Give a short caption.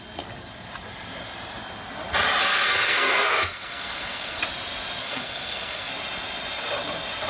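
Two-foot gauge steam locomotive No. 9 standing and hissing steadily.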